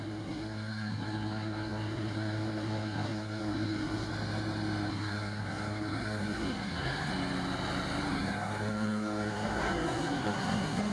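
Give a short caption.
Husqvarna P-ZT60 zero-turn riding mower running at working speed with its deck cutting grass: a steady engine drone.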